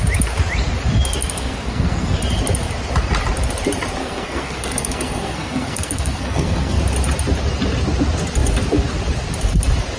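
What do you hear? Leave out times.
Footsteps, paw steps and knocks on a trailer deck and wooden dog crate as a large dog is handled and led out of the crate.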